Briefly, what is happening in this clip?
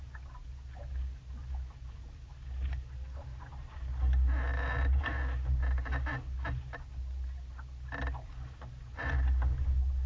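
Sailboat under sail: a steady low rumble of wind on the microphone and water washing along the hull, with scattered short clicks and knocks.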